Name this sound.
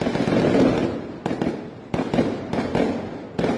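fireworks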